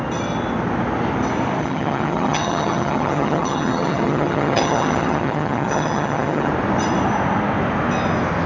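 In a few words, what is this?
traffic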